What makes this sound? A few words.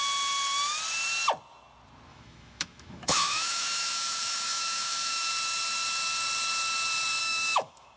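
air ratchet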